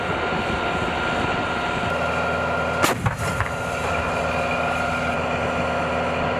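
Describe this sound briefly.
M109A6 Paladin 155 mm self-propelled howitzers firing.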